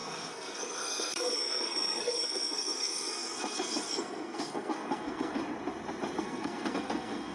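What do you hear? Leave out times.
Siemens Desiro diesel railcar running.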